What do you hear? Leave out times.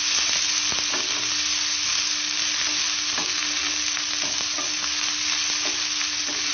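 Sliced shallots, dry red chillies and curry leaves sizzling in ghee in a nonstick frying pan, stirred with a spatula that scrapes and taps against the pan at irregular moments. The shallots are being sauteed with a little salt until they turn golden.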